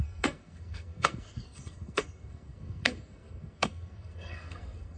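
Six sharp knocks at uneven intervals over about four seconds, from tapping on the quoin blocks as they are fitted. A short scraping rustle follows, over a steady low hum.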